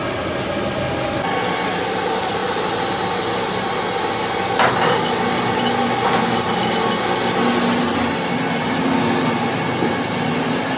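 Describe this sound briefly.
Scattered metal clinks and taps of a thin steel rod worked in a bolt hole of a wheel hub to free a broken bolt.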